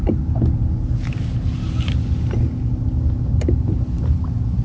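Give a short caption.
Fishing kayak on open water: a steady low rumble with scattered small clicks and knocks, and a faint steady hum underneath.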